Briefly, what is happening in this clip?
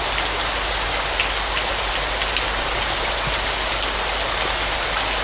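Falling water splashing in a steady, even hiss, with small drop ticks scattered through it.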